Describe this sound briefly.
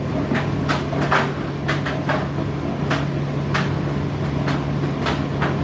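Indesit IDC8T3 condenser tumble dryer running: a steady motor hum with irregular light knocks and clicks from the load tumbling in the drum, a few of them louder.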